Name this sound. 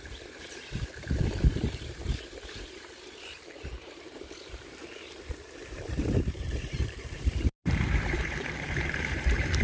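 stream water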